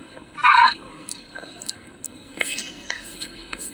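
A single short meow from Google's 3D augmented-reality cat, about half a second in, followed by a few faint clicks.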